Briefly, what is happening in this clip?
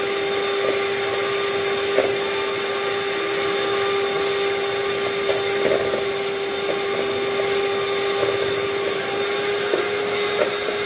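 Electric hand mixer with twin wire beaters running steadily in a plastic bowl, whipping cream that has thickened but not yet reached stiff peaks; its motor gives a constant hum that does not change in pitch.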